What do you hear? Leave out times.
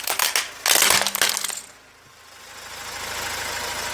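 A car tyre crushing objects one after another.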